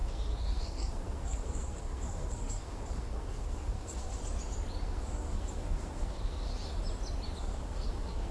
Morasko Nature Reserve - autumn moring
morning nature sounds in the Morasko forest. (roland r-07)